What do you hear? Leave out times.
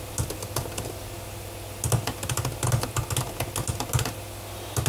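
Typing on a computer keyboard: bursts of quick key clicks broken by short pauses, over a faint steady hum.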